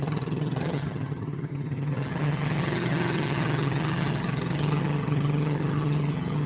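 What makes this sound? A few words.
monowheel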